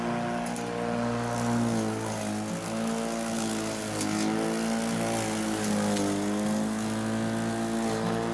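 Makita 36V (18V×2) cordless lawn mower's electric motor and blade running, a steady whine with several overtones. Its pitch sags briefly a few times and comes back up as the blade cuts into grass and weeds. Scattered light clicks run over it.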